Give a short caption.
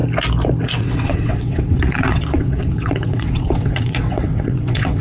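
A person chewing sushi, with many small mouth clicks throughout, over a steady low hum.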